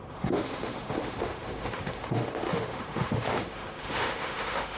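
Clear plastic wrap crinkling as it is pulled off and handled, with several knocks from a cardboard box being moved, the loudest about half a second and about two and a quarter seconds in.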